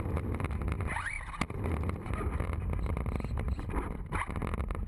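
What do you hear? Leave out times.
Traxxas Bandit VXL RC buggy's brushless electric motor whining up and down in pitch as it accelerates, with its tyres hissing and splashing through standing water.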